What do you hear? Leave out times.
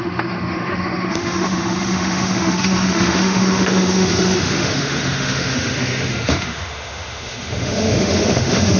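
Miniature ride-on locomotive running under throttle while pulling a plow car along the track.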